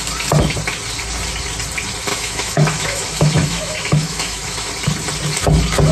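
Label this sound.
frying pan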